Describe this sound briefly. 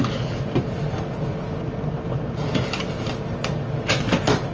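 Cardboard and plastic retail packaging being handled and slid apart: scattered light taps and rustles.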